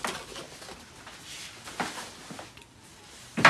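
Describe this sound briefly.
Packaging being handled during an unboxing.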